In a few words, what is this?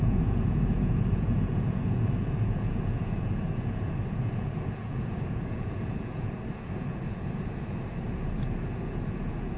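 car interior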